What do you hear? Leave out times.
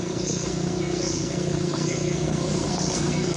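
Outdoor ambience.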